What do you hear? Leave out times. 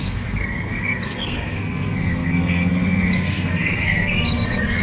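Dawn chorus of many songbirds singing at once, a dense overlap of chirps, whistles and trills.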